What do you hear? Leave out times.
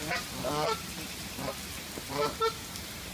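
Geese honking: a string of short calls.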